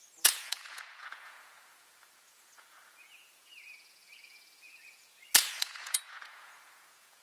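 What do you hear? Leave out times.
Semi-automatic CZ 511 .22 Long Rifle firing single barrel-warming shots.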